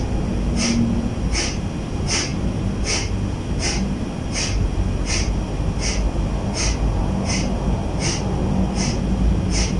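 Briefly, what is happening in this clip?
Kapalabhati pranayama breathing.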